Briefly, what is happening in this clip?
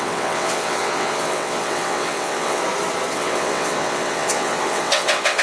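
Steady background hum.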